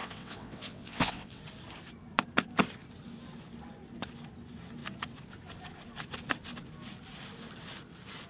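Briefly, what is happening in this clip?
Hands scooping and pressing crumbly sandy clay into a plastic tub mould: a gritty rustle under a run of sharp taps and pats.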